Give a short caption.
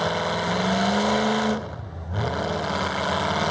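Dodge Ram pickup's engine revving under load as the truck churns through deep mud.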